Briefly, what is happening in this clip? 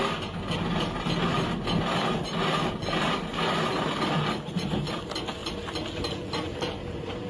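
Excavator-mounted hydraulic breaker hammer pounding rock in a rapid run of blows, over the steady running of the excavator's engine.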